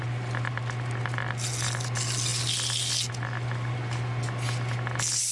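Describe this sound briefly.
Metal lathe running with a steady hum while abrasive is held against the spinning metal pulley, a hissing scrape of sanding over the motor sound.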